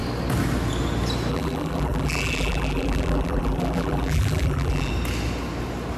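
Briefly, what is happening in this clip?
Volleyball rally: the ball struck and bouncing in a few sharp thumps.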